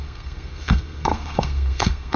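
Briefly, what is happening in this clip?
A tarot deck being shuffled by hand: faint, irregular clicks and slaps of cards, over a steady low hum.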